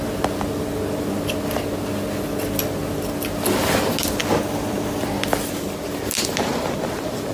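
Hairdressing scissors snipping into short hair in scattered single cuts as the tips point-cut the ends. The sharpest snip comes a little over six seconds in, over a faint steady hum.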